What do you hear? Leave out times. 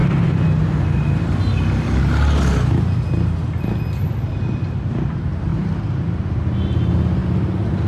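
Honda Vario scooter with an aftermarket 4Road-style exhaust ridden past.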